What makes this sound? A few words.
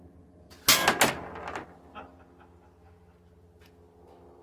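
slingshot target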